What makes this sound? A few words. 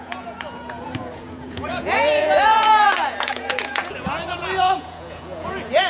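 shouting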